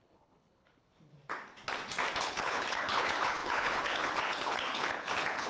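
A small audience applauding, starting suddenly about one and a half seconds in after a short quiet.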